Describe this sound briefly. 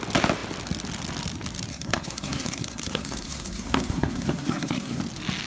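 Neighbourhood fireworks and firecrackers going off: about a dozen sharp pops and bangs at irregular intervals over a constant crackling rumble of more fireworks farther off.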